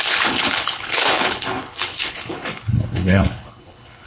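Pokémon booster pack wrapper crinkling and tearing as it is opened by hand, a string of crackles through the first half. A short murmur of a voice about three seconds in.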